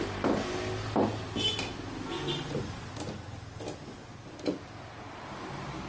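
Sharp wooden knocks and light clatter of a plywood shipping crate being handled. There are two louder knocks in the first second or so, then softer taps and a few short squeaks.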